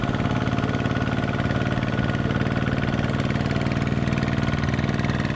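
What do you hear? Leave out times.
Two-wheel walking tractor's single-cylinder diesel engine running steadily under load as its steel cage wheels churn through deep, flooded paddy mud.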